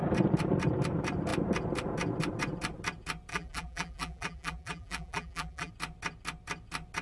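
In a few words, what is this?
clock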